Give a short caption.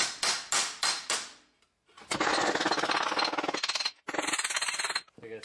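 Hand hammer striking a sheet-steel repair panel held over a piece of railroad rail, shaping a curve into it.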